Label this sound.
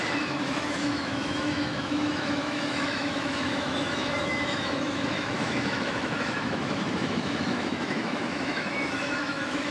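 freight train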